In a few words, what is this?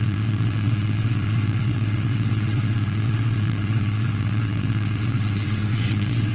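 hum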